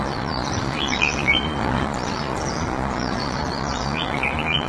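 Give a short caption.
Small birds chirping now and then over a steady rushing background noise.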